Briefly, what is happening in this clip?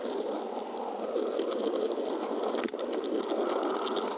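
N-scale model train rolling along the track, heard from a camera riding on the train: a steady rattling whir of wheels and motor on the rails.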